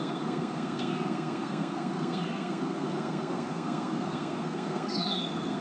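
Steady outdoor background rumble with a songbird's short, downward-slurred whistled call repeated five times. The calls are clearest at the start and near the end.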